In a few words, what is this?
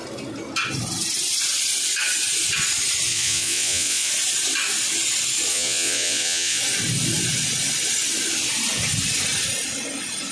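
hiss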